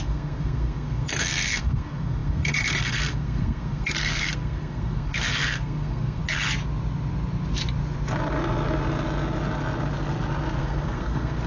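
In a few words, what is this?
radiator drain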